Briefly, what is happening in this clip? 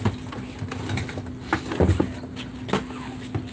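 Light knocks, clicks and rattles of small items being handled and set down, scattered irregularly, with a steady faint hum underneath.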